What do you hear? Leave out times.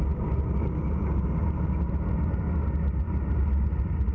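Wind buffeting an action camera's microphone, with bicycle tyres rumbling on asphalt, on a fast downhill ride. A loud, steady rush, deepest in the low end.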